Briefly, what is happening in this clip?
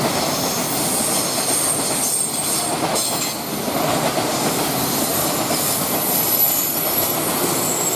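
A long container freight train's flatcars rolling past: steady wheel-on-rail noise with clicks as the wheels cross rail joints, and faint high-pitched wheel squeal now and then.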